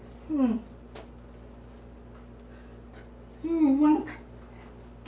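Two short vocal sounds: a call falling in pitch about half a second in, and a longer wavering call around three and a half seconds in, which is the loudest part. Light clicks and taps sound between them.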